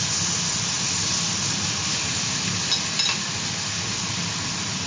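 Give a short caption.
Thin slices of beef bacon sizzling steadily in hot oil in a frying pan, with a few light taps of chopsticks as they are turned. A steady low hum runs underneath.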